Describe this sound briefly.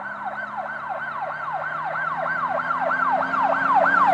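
Police siren on a fast yelp.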